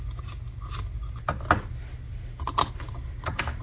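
Light, irregular clicks and taps, about half a dozen, as parts are handled and fitted on a chainsaw's plastic housing, over a steady low hum.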